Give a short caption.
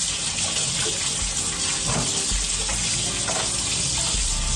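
Kitchen tap running into a sink, with a few light knocks at the sink.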